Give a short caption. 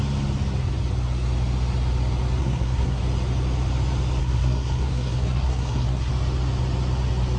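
Cessna 150's four-cylinder air-cooled engine and propeller running steadily.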